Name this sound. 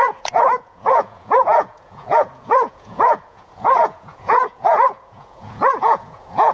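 dog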